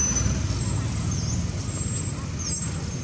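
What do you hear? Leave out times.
Outdoor background noise.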